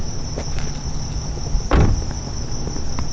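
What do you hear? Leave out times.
Crickets chirping in a steady night-time chorus, with a few sharp clicks and knocks and a low rumble underneath.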